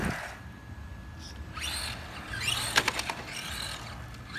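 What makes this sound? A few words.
RC car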